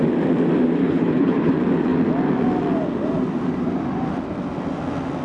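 A full field of motocross bikes at full throttle off the start gate, a dense mass of engine noise that slowly fades as the pack pulls away, with a few single engines rising and falling in pitch over it.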